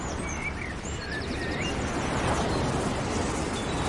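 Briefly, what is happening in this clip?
Nature ambience: birds chirping and trilling over a steady rushing noise that swells and eases a few times.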